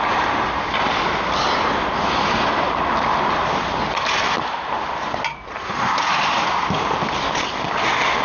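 Ice hockey play close to the goal: ice skate blades scraping and carving on the ice, with sharp clacks of sticks and puck now and then.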